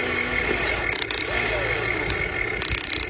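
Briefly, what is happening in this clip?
Huina 1550 RC excavator's electric motors and gearboxes whining as the boom and bucket move, the whine sliding up and down in pitch, with three short hissing bursts.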